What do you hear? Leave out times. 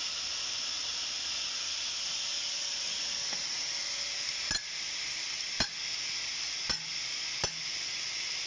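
Electric pipe threading machine running with a steady high hiss.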